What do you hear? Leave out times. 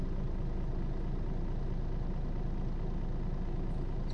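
MAN NL 283 Lion's City city bus's diesel engine running as the bus drives, a steady drone with a few light clicks.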